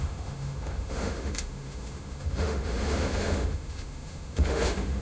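Craft knife blade cutting through paper glued onto a styrofoam sheet: a few uneven scraping strokes.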